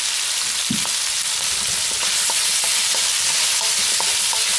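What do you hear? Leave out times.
Chopped onion and green capsicum frying in hot oil in a wok, a steady sizzling hiss, stirred with a wooden spoon.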